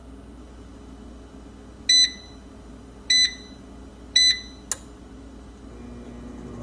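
Cosori 3.7-quart air fryer's touch panel beeping three times, short high beeps about a second apart as its buttons are pressed, then a sharp click. Near the end its fan starts up with a low hum that rises in pitch as a 400°F cook cycle begins.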